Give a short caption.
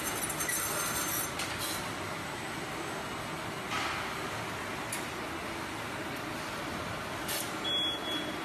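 Magnesium oxide board production line running: a steady machine rumble with a low hum and scattered clanks from the rollers and gantry.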